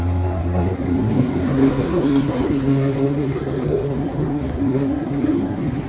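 Heritage Red Set electric suburban train of vintage red 'Red Rattler' cars rolling slowly past. It gives a steady low hum of several tones that rise slightly in pitch about one and a half seconds in.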